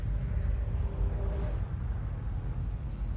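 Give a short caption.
Deep, steady low rumble of a sci-fi spaceship engine ambience.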